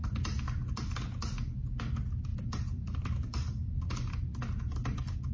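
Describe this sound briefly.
Typing on a Bluetooth keyboard.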